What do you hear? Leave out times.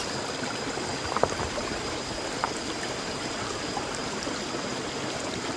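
Shallow rocky stream running steadily over stones, with a few sharp knocks.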